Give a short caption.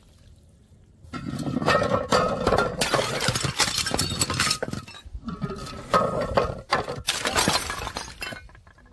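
Brittle plastic bottles cracking and shattering, with shards clinking and skittering on stone slabs.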